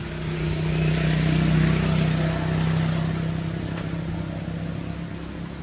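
A passing motor vehicle's engine hum, growing louder to a peak about two seconds in, then slowly fading away.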